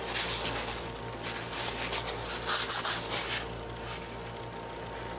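Paper towel rubbing and rustling as a toy steam engine is wiped down, in short scattered strokes, the loudest about two and a half seconds in.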